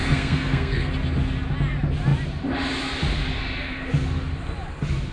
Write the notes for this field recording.
Temple festival parade, A variety of traditional performances, Binaural recordings, Zoom H6+ Soundman OKM II